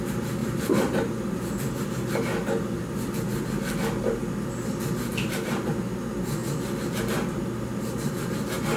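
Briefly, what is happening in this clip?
Small knife slicing a tomato on a wooden cutting board.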